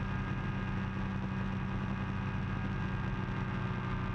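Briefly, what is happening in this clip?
Ultralight floatplane's pusher engine and propeller running steadily in level cruise flight.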